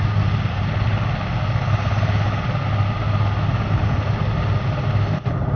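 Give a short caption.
Airbus AS532 AL Cougar helicopter running on the ground, its main and tail rotors turning: a steady low rotor drone with the high, even whine of its twin Turbomeca Makila turboshaft engines.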